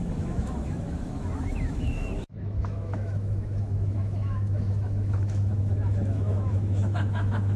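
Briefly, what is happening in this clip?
Busy street-food stall ambience: background voices and general bustle.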